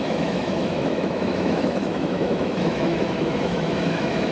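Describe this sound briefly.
A BNSF freight train's cars rolling past, a steady, unbroken wheel-on-rail noise.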